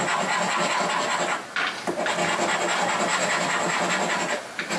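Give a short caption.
A scratchcard being scratched.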